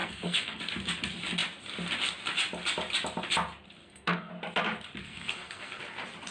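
Large scissors snipping through folded newspaper, with the paper crackling and rustling as it is cut, then handled and smoothed flat.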